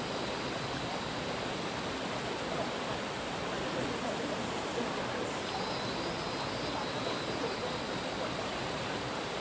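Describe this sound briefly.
Shallow rocky river rushing and splashing over stones and boulders close to the microphone, a steady full-range rush.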